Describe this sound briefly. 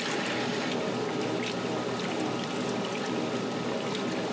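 1978 Maytag LA806 top-load washing machine filling its tub with warm water for a large load.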